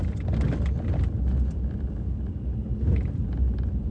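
Steady low rumble of a vehicle driving, heard from inside the cab: engine and road noise with no speech.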